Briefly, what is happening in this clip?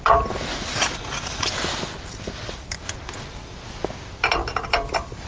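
Small metal camping-stove parts, a brass Trangia alcohol burner and a folding pot stand, being handled and set on a steel stove top.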